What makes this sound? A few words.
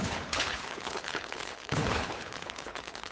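fireworks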